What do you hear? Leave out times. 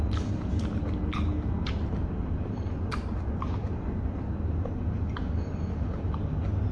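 Close-up chewing of fried noodles with small clicks throughout.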